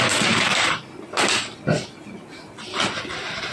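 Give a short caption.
Brown paper mailer being slit with a knife and torn open.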